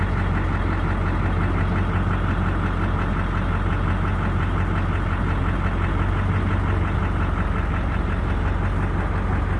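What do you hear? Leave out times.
Vehicle engine idling steadily, a constant low hum.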